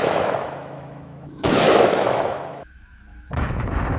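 Two AR-15 rifle shots in .223, one right at the start and one about a second and a half later, each with a long echoing tail. After a break near the end comes a duller, longer boom.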